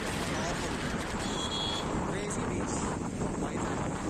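Wind rushing over a phone microphone on a moving motor scooter or motorcycle, a steady loud roar of noise with road traffic underneath.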